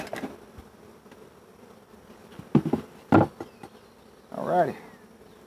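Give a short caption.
Honeybees buzzing around an open hive.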